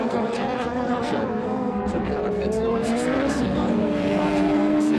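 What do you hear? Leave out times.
Several Super 1600 rallycross cars racing, their engines rising and falling in pitch with gear changes and corners. Sharp clicks run over the top, and there is some tyre noise.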